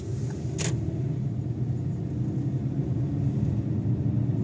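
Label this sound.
car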